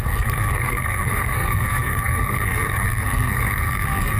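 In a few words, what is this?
wind noise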